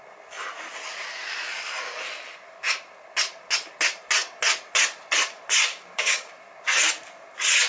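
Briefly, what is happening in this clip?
KAI kitchen knife blade slicing through a printed catalog page: a paper test of the freshly sharpened edge.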